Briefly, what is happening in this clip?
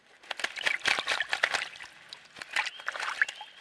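Young northern goshawk bathing in a shallow pool, splashing and flapping its wings in the water.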